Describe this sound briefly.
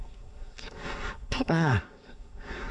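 A person sighing and breathing close to the microphone.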